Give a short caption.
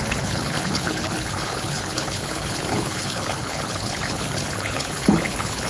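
Conger eel adobo simmering in a wide stainless steel pan: the soy and vinegar sauce bubbles and crackles steadily.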